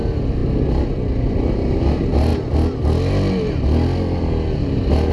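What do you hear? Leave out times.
Off-road vehicle engine running loud and revving up and down continuously.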